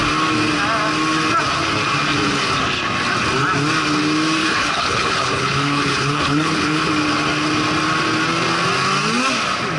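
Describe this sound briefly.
Snowmobile engine running under way.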